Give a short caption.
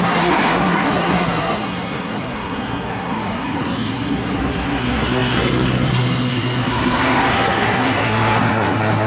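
Urban road traffic passing at the kerbside, with buses, a coach and cars driving by and engine hum and tyre noise.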